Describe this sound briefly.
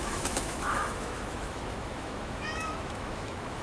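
A cat meowing.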